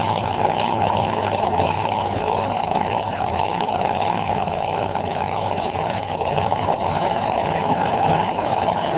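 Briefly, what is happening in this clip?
A drag racing car's engine running loudly at the line.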